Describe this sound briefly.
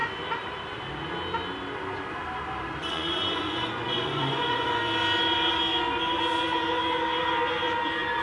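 Car horns honking in long held blasts, several overlapping, the kind of horn-blowing heard from a football victory motorcade.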